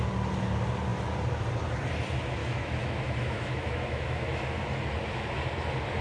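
Thunder Bomber race car engine running hard with a loud, steady drone.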